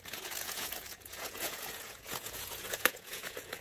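Clear plastic bag crinkling and rustling as a folded navy fabric carrying case is pulled out of it, with one sharp snap about three seconds in.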